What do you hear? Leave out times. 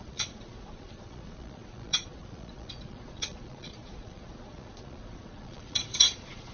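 Metal spoon knocking and scraping in a frying pan of fried rice, and forks clinking against a plate: irregular sharp clanks, a few of them louder, over a low steady background.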